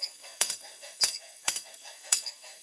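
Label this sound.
steam hammer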